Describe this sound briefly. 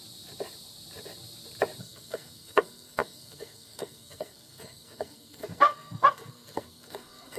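Chef's knife chopping Italian parsley on a wooden cutting board.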